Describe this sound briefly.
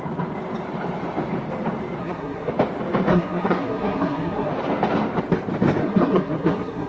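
Train running on the rails, heard from aboard, with irregular clicks of wheels over rail joints.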